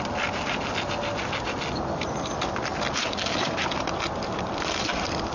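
Knife and fork cutting through crispy breaded fried fish cutlets on a metal tray: a light crackle of the crust with small clicks and scrapes of the cutlery. Two sharper clicks stand out, about three seconds in and near the end.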